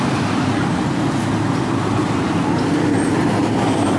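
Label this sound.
background noise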